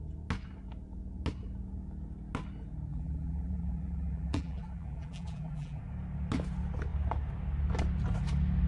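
A few faint, sharp knocks at uneven intervals, about six in all, over a low steady hum.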